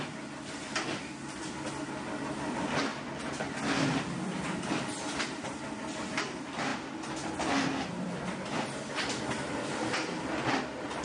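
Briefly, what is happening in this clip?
Magellan boxmaker running, feeding corrugated board blanks.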